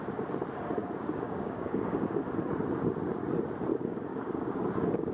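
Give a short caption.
Wind buffeting the microphone: a steady, loud rumble.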